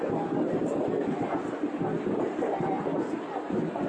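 Large crowd leaving a stadium, a steady dense babble of many voices with no single voice standing out.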